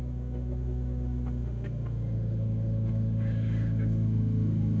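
Infiniti Q60 Red Sport's twin-turbo V6 idling steadily through an open, muffler-deleted exhaust with high-flow downpipes, a low drone just after a cold start. It grows slightly louder, with a short hiss about three and a half seconds in.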